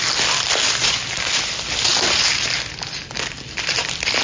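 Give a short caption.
Thin plastic packaging crinkling and rustling as the small bags of diamond-painting drills are handled and sorted.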